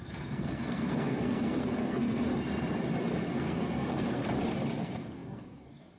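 PPA Jetflex sliding gate operator running: its electric motor and pinion drive the steel sliding gate open along a one-piece rack, with the gate rolling on its track. The running noise builds up at the start, holds steady, and fades out about five to six seconds in as the gate reaches its open position.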